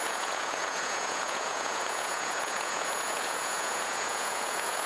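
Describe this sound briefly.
Electric FPV Raptor model plane in flight, heard from on board: a steady rush of wind and propeller noise with a thin high motor whine that shifts a little in pitch several times.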